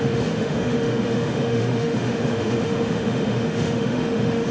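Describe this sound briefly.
Kitten eating from a stainless-steel bowl.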